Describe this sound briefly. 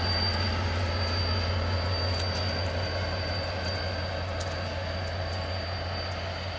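Freight train of loaded hopper wagons rolling past behind an HŽ series 2044 diesel locomotive, the engine running under a steady rumble of wheels on rail. Wheel squeal comes and goes in thin tones.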